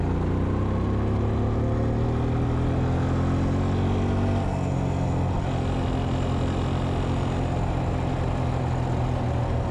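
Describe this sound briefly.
Quad bike (ATV) engine running under the rider as it travels along the road.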